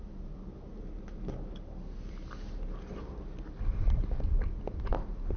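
Close-miked chewing of a soft mouthful of strawberry ice cream bar, with many small wet mouth clicks, growing louder and heavier about three and a half seconds in.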